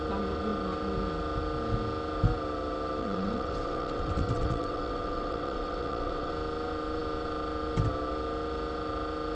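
Steady electrical hum on the recording, several even tones held throughout, with a couple of faint clicks.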